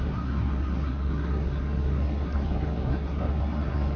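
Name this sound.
police siren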